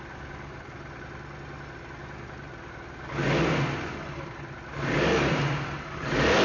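A 2009 Honda VT750 Shadow's V-twin engine idles steadily through its twin chrome exhausts. From about three seconds in, the throttle is blipped three times and each rev swells up and falls back.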